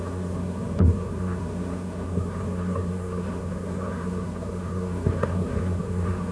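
Steady electrical mains hum, with one sharp knock about a second in and a few faint clicks later on.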